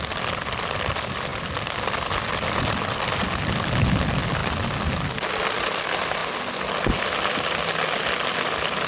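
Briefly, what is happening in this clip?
Heavy rain downpour hissing steadily.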